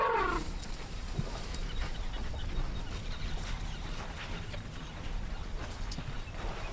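An African elephant trumpets once at the very start, a call of under a second. Low steady background noise follows.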